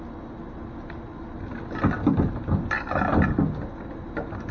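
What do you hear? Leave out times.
Corrugated plastic RV sewer hose scraping and rustling as it is pushed into a storage tube.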